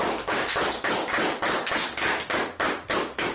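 Two people clapping their hands in a steady rhythm, about three to four claps a second.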